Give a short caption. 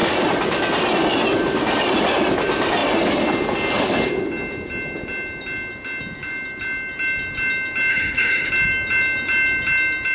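Amtrak Southwest Chief's lead GE P42DC diesel locomotive sounding its horn in two long blasts.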